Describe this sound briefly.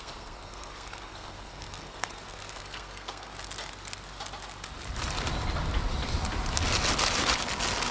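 Yakisoba noodles sizzling in an iron frying pan over a wood fire, with small crackles through the hiss.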